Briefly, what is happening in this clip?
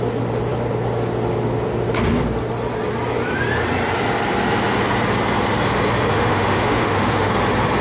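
A dust collector starts up and settles into a steady hum.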